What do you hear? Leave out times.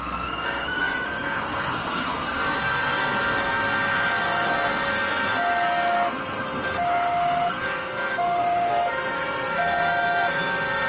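Emergency-vehicle sirens over city traffic.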